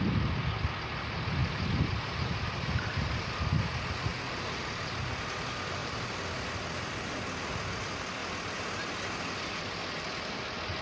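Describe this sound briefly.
Steady downtown street traffic noise, a continuous rumble and hiss of passing vehicles.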